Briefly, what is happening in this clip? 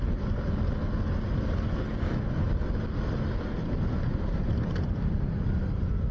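Motorcycle engine running steadily while riding along, its pitch holding nearly level, under a continuous rushing noise.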